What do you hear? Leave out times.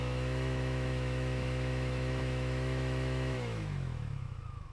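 Suzuki V-Strom 250SX's single-cylinder engine through its stock muffler, revved in neutral.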